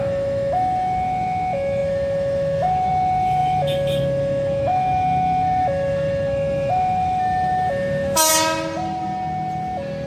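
Level-crossing warning alarm sounding two alternating tones, switching about once a second, as a KRL commuter electric train approaches with a low rumble; a short, loud blast of the train's horn about eight seconds in.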